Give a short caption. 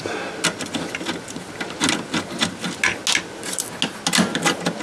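Irregular sharp clicks and light taps of hand tools and screws against a tape recorder's metal chassis during disassembly.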